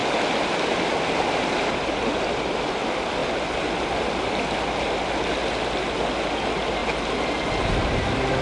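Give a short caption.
Shallow river running over a rocky riffle.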